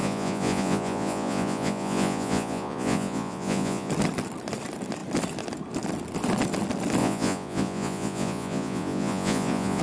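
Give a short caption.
Steady wind and road noise from a bicycle ride, broken by frequent small knocks.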